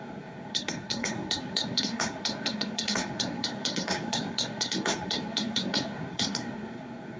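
Tarot cards being handled on a table: a run of light, quick, irregular clicks and taps, roughly five a second. It starts about half a second in and stops about a second before the end.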